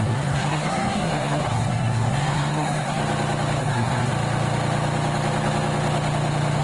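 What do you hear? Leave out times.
Detroit Diesel 12V-71 two-stroke V12 diesel of a 1974 Kenworth running.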